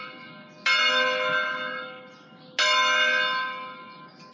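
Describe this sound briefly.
The fifth bell of a five-bell Ambrosian-system ring, swung in distesa by its automatic ringing system, each stroke ringing on with a long decay.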